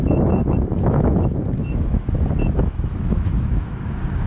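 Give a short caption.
Stones and sand being scraped and shifted by a gloved hand probing with a handheld metal-detecting pinpointer, over a loud low rumble.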